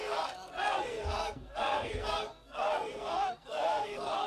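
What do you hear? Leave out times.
A man shouting religious slogans, with a crowd of men shouting back in unison.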